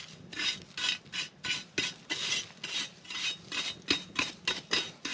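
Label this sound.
hand brush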